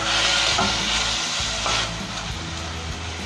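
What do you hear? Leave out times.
Chicken pieces frying in oil in a metal pan, sizzling while they are stirred with a slotted metal spatula that clicks and scrapes against the pan.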